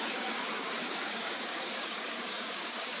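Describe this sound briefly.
Small waterfall spilling over rock ledges into a pool: a steady rushing of water.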